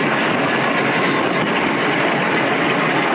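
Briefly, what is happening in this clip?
Rotary water-well drilling rig running: a loud, steady machinery noise with faint steady whines above it.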